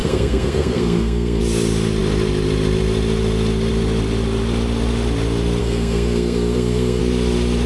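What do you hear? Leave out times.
Sport motorcycle engine heard from the rider's seat.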